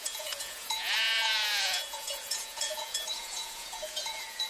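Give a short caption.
Sheep and lambs in a pen bleating.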